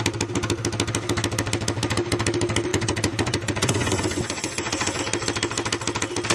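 Honda GX200 single-cylinder four-stroke kart engine running steadily near idle, a fast, even pulse of firing strokes.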